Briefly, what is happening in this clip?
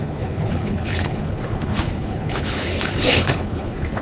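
Food-prep sounds: a head of lettuce handled in its plastic bag and cut with a knife.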